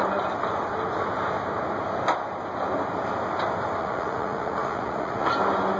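Hydraulic excavators demolishing a brick building: a steady diesel engine hum with a few sharp knocks and clanks of breaking debris.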